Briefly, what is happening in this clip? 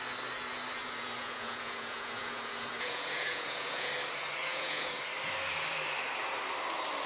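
Corded angle grinder grinding a steel bracket stump, throwing sparks. The motor's high whine dips in pitch each time the disc bites into the metal and rises again as it is eased off.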